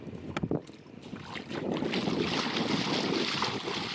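Wind buffeting the microphone outdoors: a rough, rushing noise that swells up about one and a half seconds in, after a few sharp clicks near the start.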